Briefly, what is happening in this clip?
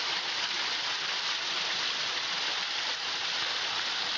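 Steady rush of stream water running over and between boulders, an even hiss that does not change.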